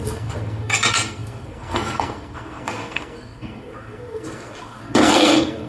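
Metal spoon clinking and scraping against a metal kadhai while stirring thick besan zunka: a few light clinks in the first three seconds, then a louder scrape about five seconds in and a shorter one just after six.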